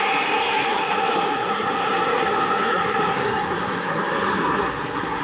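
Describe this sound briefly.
K-180G model jet turbine running in an RC MiG-29 as it taxis, a loud steady rush with a high whine.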